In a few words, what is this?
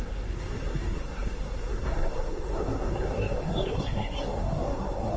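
jet aircraft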